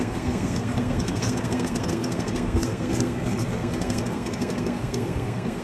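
Quick, faint clicking and tapping in short runs as fingers press and knead a rubber mold disc inside its metal mold ring, over a steady low hum.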